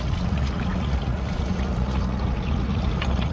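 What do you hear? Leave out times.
Steady low rumble of a boat at sea.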